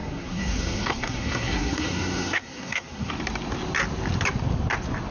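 Skateboard rolling over a tiled sidewalk, with several sharp clicks.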